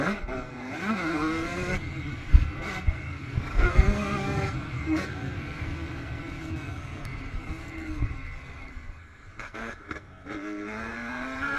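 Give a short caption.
Honda CR85 two-stroke dirt bike engine revving hard and backing off again and again as it is ridden through the turns and straights, its pitch climbing and falling with each shift and throttle change.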